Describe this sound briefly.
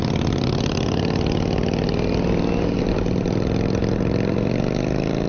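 Motorcycle engine accelerating away from a stop, its pitch climbing steadily.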